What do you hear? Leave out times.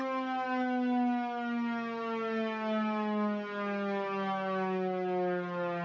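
Federal Signal Thunderbolt siren running on a short test, having just reached top pitch and now winding down in one slow falling wail. Its loudness swells and fades as it goes.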